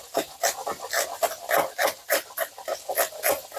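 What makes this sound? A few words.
knife chopping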